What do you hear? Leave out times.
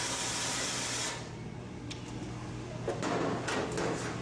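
Metcraft pneumatic water valve running.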